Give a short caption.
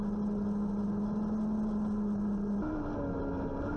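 Restrictor-class winged micro sprint car's engine heard from inside the car while racing on a dirt track.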